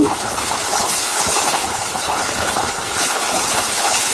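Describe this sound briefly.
Steady splashing of spring water pouring from a pipe spout onto stones.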